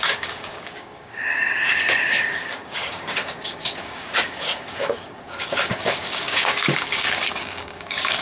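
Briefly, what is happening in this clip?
Pages of a large picture book rustling and flapping as they are turned and the book is handled.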